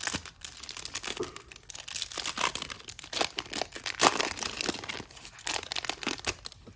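Foil-lined plastic wrapper of a Topps Chrome trading card pack being torn open and crinkled by hand: an irregular run of sharp crackles and rips.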